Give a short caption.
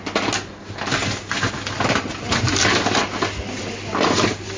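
Hands kneading soft yeast dough in a plastic bowl and working in more flour.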